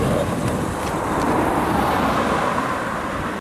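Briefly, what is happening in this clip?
Cars passing on a road, with engine and tyre noise.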